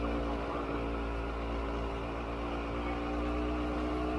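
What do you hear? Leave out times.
Honda CRM250's two-stroke single-cylinder engine running steadily as the bike rides along.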